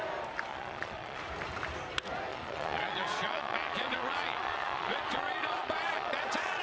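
Ballpark crowd noise with a single sharp crack of a wooden bat on a baseball about one and a half seconds in. The crowd then cheers and shouts, louder from about a second later, as the ball carries for a home run.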